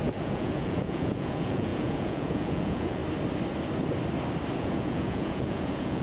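Steady wind rumble on the microphone, mixed with the rush of water from a fast river patrol boat's bow wave and wake.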